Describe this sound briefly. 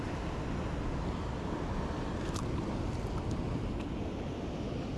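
Steady wind noise on the microphone over the rush of rough surf.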